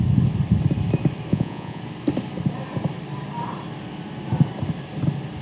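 Computer keyboard keys tapped in a faint, irregular run of clicks while a word is typed.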